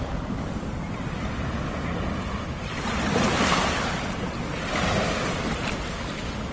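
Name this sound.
ocean waves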